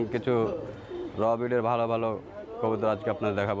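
Domestic pigeons cooing from a wire cage, beneath a man talking.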